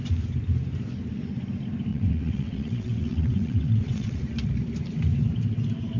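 Wind buffeting the microphone: a loud low rumble that swells and dips in gusts.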